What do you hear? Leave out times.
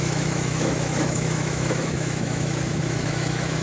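Motorcycle engine running steadily while riding at low speed, heard from on the bike.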